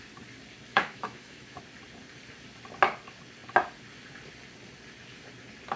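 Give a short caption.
Kitchen knife chopping sliced mushrooms on a plastic cutting board in a rough chop: about half a dozen sharp knocks of the blade on the board at uneven intervals, over a steady background hiss.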